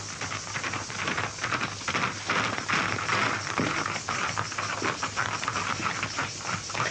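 Film soundtrack of rapid, irregular rustling and scuffling, like movement in a struggle, over a steady hiss from the old print.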